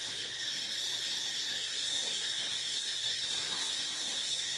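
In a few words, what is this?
insects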